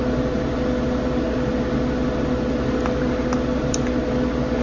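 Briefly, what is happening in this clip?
Steady machine-like hum with a constant low tone over an even hiss; a few faint light clicks here and there.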